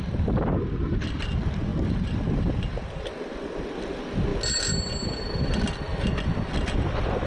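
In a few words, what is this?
bicycle bell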